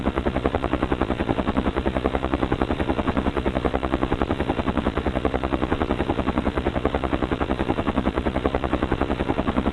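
Mi-8 helicopter's main rotor beating steadily, a rapid even chop of several beats a second.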